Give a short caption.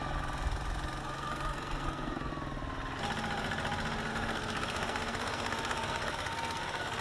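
A two-wheel power tiller's single-cylinder diesel engine chugging under load as it hauls a laden trailer through mud. Its pitch drops slowly now and then as the engine labours.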